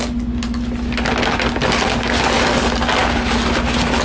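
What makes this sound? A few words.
paper bag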